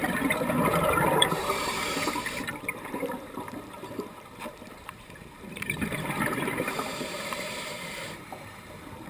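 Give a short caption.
Underwater sound of a scuba diver breathing through a regulator.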